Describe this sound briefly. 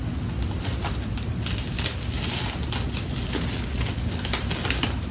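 Small clear plastic jewelry bag crinkling as it is handled and opened, with scattered light clicks.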